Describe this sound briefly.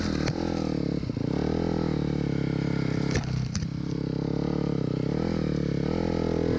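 Engine of a snow vehicle ridden through deep snow, its pitch rising and falling again and again as the throttle is worked.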